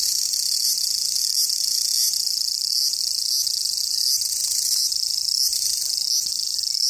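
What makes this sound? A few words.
cicada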